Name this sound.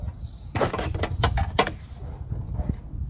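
handling noise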